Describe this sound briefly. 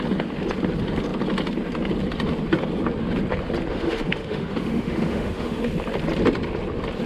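Mountain bike riding down a rough trail: steady tyre noise with the bike rattling and a constant run of small knocks.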